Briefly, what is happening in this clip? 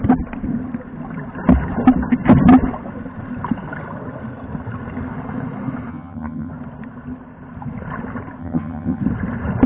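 Underwater sound around scuba divers.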